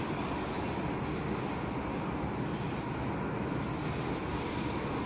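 MTR M-Train running through a tunnel, heard from inside the passenger car: a steady rumble of wheels on rail, with high-pitched wheel squeal coming and going several times.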